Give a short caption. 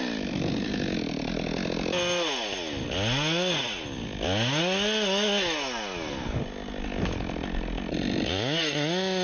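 Stihl chainsaw cutting into a leaning tree trunk.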